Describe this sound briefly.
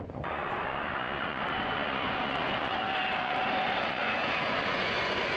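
Airbus A380's jet engines running with a steady roar and a faint whine, slowly growing louder and brighter.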